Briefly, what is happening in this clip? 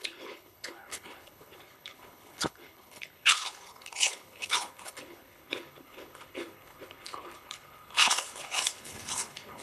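Close-miked eating.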